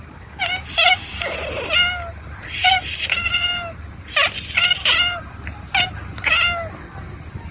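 Kittens mewing together: about a dozen short, high calls with falling ends, some overlapping, in a quick run that stops about six and a half seconds in.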